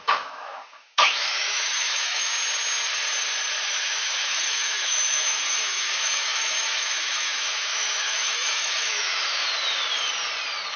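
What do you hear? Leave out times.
Electric mitre saw switched on.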